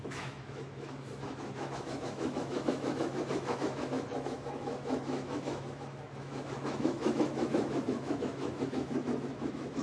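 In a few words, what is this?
paint rubbing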